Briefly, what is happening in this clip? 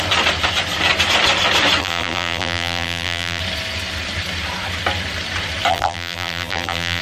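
Chicken breasts sizzling steadily as they sear in oil in a frying pan.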